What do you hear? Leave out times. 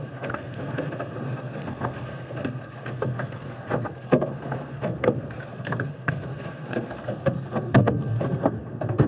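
Water rushing and splashing against a small sailing catamaran's hulls as it sails, with frequent sharp knocks and slaps from the chop.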